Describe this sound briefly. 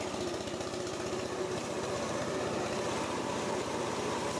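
Rice threshing machine running steadily as sheaves of rice are fed into its spinning drum: a constant mechanical hum at an unchanging pitch.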